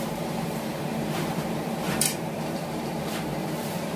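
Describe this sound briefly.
Dry red chillies handled with a steel plate: a few light clicks of the plate.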